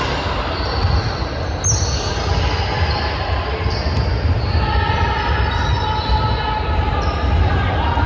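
Basketball game on a hardwood gym floor: sneakers squeaking sharply now and then and the ball bouncing as it is dribbled, over a steady low rumble in the big hall.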